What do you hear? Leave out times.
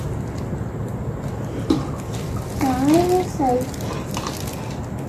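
A doll being dipped and moved in a tall plastic tube of water.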